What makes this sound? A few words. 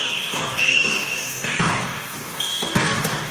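basketball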